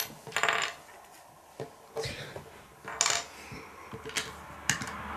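Small plastic LEGO pieces clicking and clattering as they are picked up and handled on a wooden table: a series of short, light clicks.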